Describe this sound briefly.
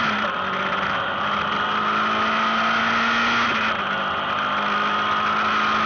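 Lancia Delta rally car's engine heard from inside the cockpit, running hard at high revs under load, its pitch dipping briefly several times.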